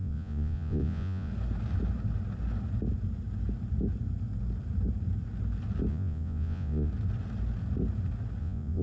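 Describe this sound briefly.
Gusty storm wind buffeting the microphone: a steady, fluttering low rumble that swells with the gusts.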